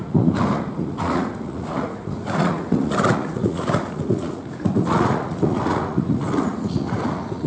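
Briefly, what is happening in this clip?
Horse cantering on sand footing in an indoor arena.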